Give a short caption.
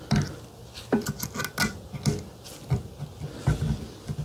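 Irregular light metallic clicks and scrapes of a steel retaining clip being worked into its groove in the bearing bore of an ATV A-arm.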